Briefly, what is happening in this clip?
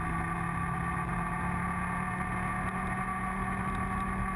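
IAME Leopard 125cc two-stroke kart engine running hard at high revs.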